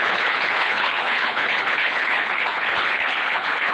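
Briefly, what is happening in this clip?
Applause from a roomful of students, many hands clapping at once, breaking out suddenly and holding steady.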